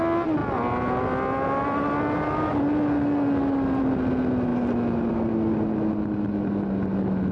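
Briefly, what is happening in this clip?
Suzuki GSX750F's inline-four running through an open full exhaust as the bike pulls away from a stop.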